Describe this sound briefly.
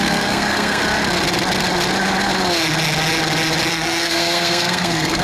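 A 125cc two-stroke racing kart engine, very loud and close to the microphone, pulls hard through a lap. Its pitch climbs along each straight and drops sharply several times as the driver lifts off for the corners.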